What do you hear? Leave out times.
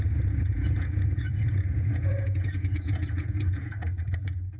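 Go-kart engine running at low speed.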